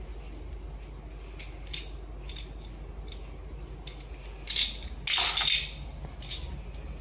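Small plastic toy car being handled: faint clicks and ticks of plastic, then a short burst of louder plastic clatter about five seconds in.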